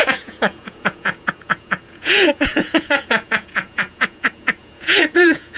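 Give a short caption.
A man laughing hard.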